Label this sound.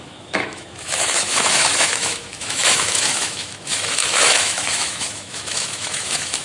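packaging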